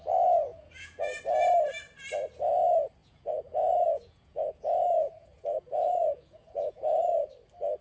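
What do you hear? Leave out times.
Spotted dove cooing: a long run of loud, rounded coo notes repeated in quick succession.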